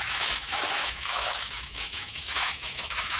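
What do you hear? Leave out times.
Small plastic bags of diamond painting drills crinkling as they are handled and laid out on paper, in an irregular run of short crackles.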